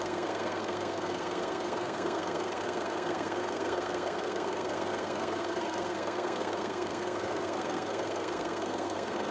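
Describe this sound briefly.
A small motor running steadily, with a constant hum made of several even tones.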